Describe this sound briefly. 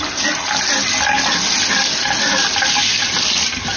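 Kitchen faucet spray running into a stainless steel sink, with a scouring pad scrubbing and scraping around the metal drain cap.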